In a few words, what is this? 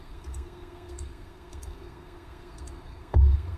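computer mouse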